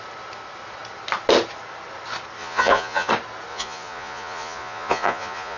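Pneumatic stapler firing 1.5 inch galvanized staples into the glued pine corners of a box frame: a series of sharp shots in quick groups, a pair, then three or four, then another pair, the loudest about a second in.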